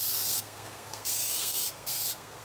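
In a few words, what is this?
spray can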